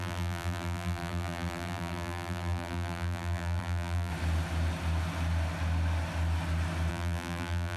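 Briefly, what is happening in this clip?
Engines of a motor grader and a skid-steer loader running, a low steady drone that pulses unevenly in loudness at times.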